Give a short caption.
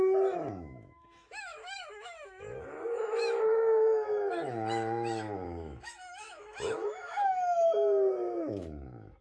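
Rottweiler howling: a series of long howls that rise and fall in pitch, mixed with other dogs howling from a television.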